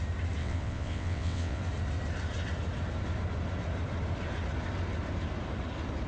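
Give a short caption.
Loaded BNSF grain train rolling past, its hopper cars' wheels running steadily on the rails.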